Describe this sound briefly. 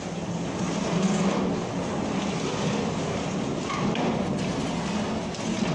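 Steel folding garage door being pulled closed by hand.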